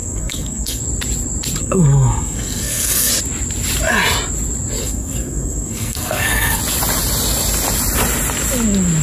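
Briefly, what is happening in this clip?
A man's short wordless vocal sounds, four brief 'ooh'-like utterances each falling in pitch. Between them come a few sharp clicks and the rustle of a large banana leaf being handled, over a steady high insect drone.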